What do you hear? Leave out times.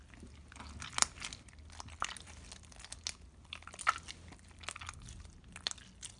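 Wet water slime and clay being squeezed and pulled between fingers, giving irregular sticky clicks and squelches with a few louder pops. The slime and clay are not mixing, so the mass keeps tearing and smearing apart.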